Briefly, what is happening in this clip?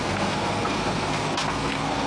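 1988 Isuzu Trooper's engine running steadily, heard from inside the cab as an even low hum under a constant hiss of rain, with a few faint ticks.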